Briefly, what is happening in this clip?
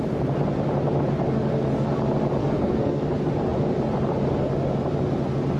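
Motorboat engine running steadily at cruising speed, a constant low drone under the rush of wind and water passing the hull.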